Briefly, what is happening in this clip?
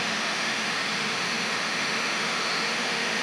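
Countertop food processor running on its dough setting, mixing flour, salt and eggs into pasta dough that is still crumbly like pebbles.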